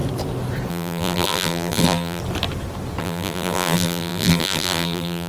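A Samoyed's claws scraping and clicking against the metal-and-plastic threshold track of a sliding glass door as it paws at it, in a handful of short, sharp strokes: two about a second and a half to two seconds in, and a quick cluster of three around four and a half seconds in.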